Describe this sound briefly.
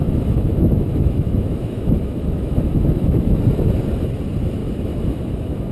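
Wind buffeting the microphone of a paraglider pilot's camera in flight: a loud, steady low rumble of rushing air that swells and dips unevenly.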